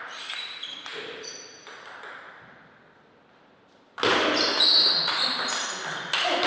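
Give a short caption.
Celluloid-type table tennis ball being struck back and forth in a rally, sharp clicks off the bats and the table, each with a short ringing ping.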